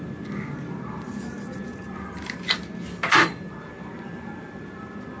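Salt being added to raw prawns in a bowl: two sharp clicks about two and a half seconds in, the second much louder, over a faint steady hum.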